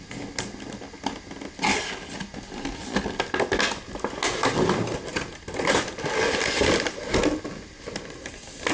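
Cardboard action-figure box and its clear plastic blister tray rustling, scraping and clicking as the box is opened and the tray slid out, with a sharp click about three and a half seconds in.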